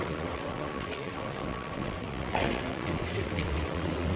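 City street ambience: a steady low rumble of traffic that grows stronger near the end, with one sharp clack a little past halfway.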